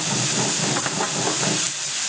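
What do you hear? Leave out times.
Stone pestle grinding whole black peppercorns and dried herbs in a stone molcajete (mortar), a steady gritty scraping as it is worked round in circles. A few sharp knocks of stone on stone.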